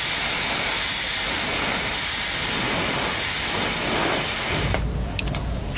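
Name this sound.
airbrush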